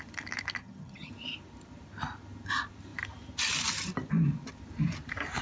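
Small clicks and handling noises from a plastic surprise-egg toy capsule turned over in the hand, with a short rustle about three and a half seconds in and soft whispered voices.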